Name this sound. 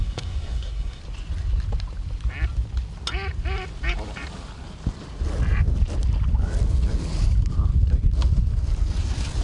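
duck hunt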